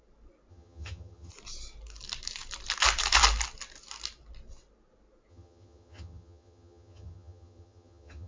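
Foil wrapper of a Panini Prizm basketball card pack being torn open and crinkled, loudest about two and a half seconds in. Before and after it, a few soft clicks of trading cards being handled and flicked through.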